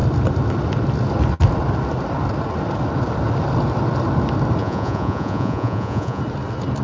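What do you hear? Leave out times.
Steady low road and engine rumble heard from inside a moving car's cabin.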